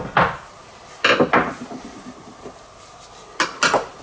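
A small metal can of Bondo body filler being handled on a wooden workbench and its lid worked open: a few sharp metallic clinks and knocks in three short clusters.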